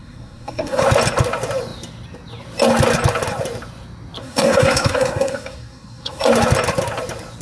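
Recoil starter rope on a Honda small engine pulled four times, about two seconds apart. Each pull turns the engine over in a short whirring rush that dies away within about a second. The engine is cranked with the plug wired into a spark checker, so it doesn't fire.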